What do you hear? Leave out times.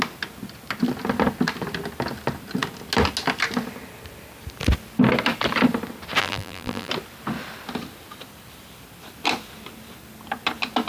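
Irregular light plastic clicks and knocks as a toy Miele W1 washing machine is handled and its door is opened, a few sharper knocks among them.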